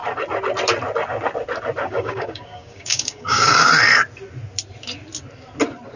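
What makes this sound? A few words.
person spitting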